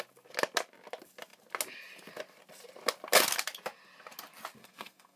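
Plastic blister packaging of an action figure being handled and opened: irregular crinkling and crackling with sharp clicks, and one louder crunch nearly three and a half seconds in.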